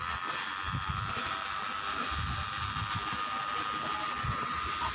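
Electric heat gun running steadily: its blower fan gives a continuous hiss with a thin steady whine, with a few low bumps as it is moved around.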